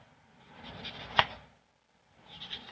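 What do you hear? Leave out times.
Chef's knife slicing a yellow bell pepper into strips on a wooden cutting board, each cut ending in a light knock of the blade on the board.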